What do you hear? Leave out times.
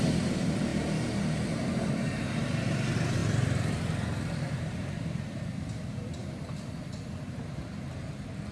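A road vehicle passing.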